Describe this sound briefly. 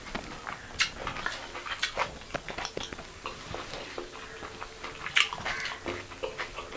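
Close-up chewing of a mouthful of mutton biryani and egg, with irregular wet mouth clicks and smacks, and the fingers mixing rice on a banana leaf.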